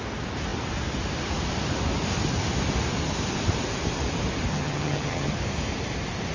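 Ocean surf breaking and washing over shoreline rocks, a continuous rushing that swells a little about one and a half seconds in, with wind buffeting the microphone and giving two brief thumps, one about three and a half seconds in and one near the end.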